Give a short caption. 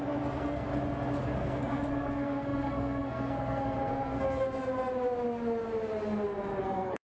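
MCW Metrobus on the move, heard from inside: a loud whine from worn planet gears in the hub reduction, one pitch with several overtones over the low drone of the Gardner diesel engine. The whine holds fairly steady.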